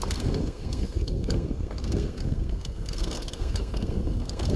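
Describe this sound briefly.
GT Sanction mountain bike descending a loose gravel trail, heard from a chest-mounted camera: a constant rumble of tyres over stones and wind on the microphone, with rattling from the bike and a few sharp knocks as the wheels strike rocks.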